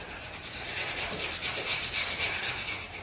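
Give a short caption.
Black Sharpie marker scratching across paper as an area is coloured in.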